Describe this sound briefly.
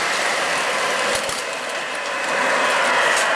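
O-gauge model train, a steam locomotive with a tender pulling lit passenger cars, running on the track with a steady rolling rumble and hum.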